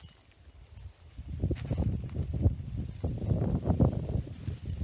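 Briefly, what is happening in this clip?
Wind buffeting the microphone in uneven gusts, with a few light clicks and knocks.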